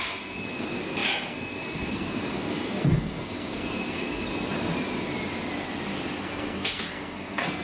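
Vacuum skin packaging machine running steadily, with several short hisses of air and one dull thump about three seconds in.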